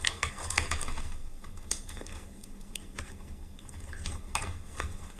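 ASMR makeup-removal tools working on the camera lens: irregular clicks and taps over a low handling rumble.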